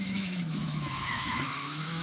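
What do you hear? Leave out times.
Rally car engines revving hard through corners, pitch climbing and dropping again and again with the gear changes, as one car after another passes: older BMW 3 Series saloons and a Skoda Fabia R5. A couple of hissing bursts of tyre noise break in.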